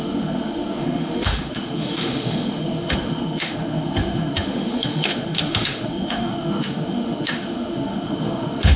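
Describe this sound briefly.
Small, sharp metallic clicks of a dimple pick working the pins of a seven-pin brass dimple-key euro cylinder under tension.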